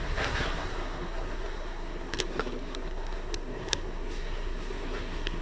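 Mercedes-Benz Citaro city bus engine idling at a stop: a steady low rumble, with a few sharp clicks about two to three and a half seconds in.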